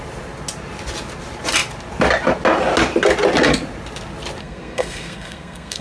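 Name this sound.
die-cutting machine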